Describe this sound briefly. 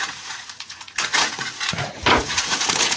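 Bubble wrap crinkling and rustling as hands unwrap it.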